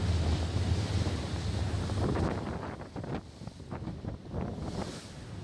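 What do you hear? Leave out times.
Speedboat running on the river: a steady low engine hum under loud rushing water and wind buffeting the microphone.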